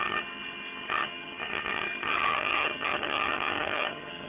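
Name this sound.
power tool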